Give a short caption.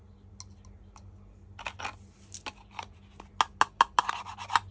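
Small plastic toy kitchen pieces being handled: many sharp clicks and taps, with stretches of scratchy rubbing.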